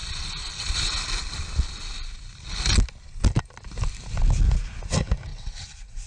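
Wind rushing over an action camera's microphone as a skier speeds down a snow slope, with skis scraping the snow. From about three seconds in come several heavy thumps as the skier crashes and tumbles.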